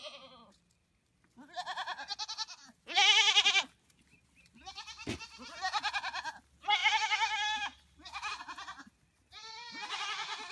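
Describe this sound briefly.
Boer goats bleating over and over, about nine quavering calls with short gaps between them.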